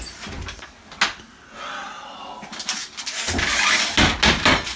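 A kitchen cupboard being opened and shut, with knocks and thuds of things being moved: one sharp knock a little over half a second in, then a cluster of sharp knocks about three and a half to four and a half seconds in.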